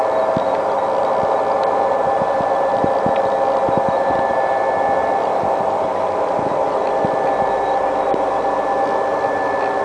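Steady, even hum of running factory machinery, made of several held tones, with a few faint ticks and knocks scattered through.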